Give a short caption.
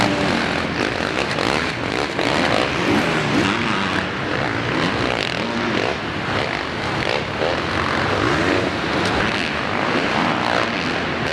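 Motocross bike engines revving and running on a dirt arenacross track, their pitch rising and falling as riders open and shut the throttle.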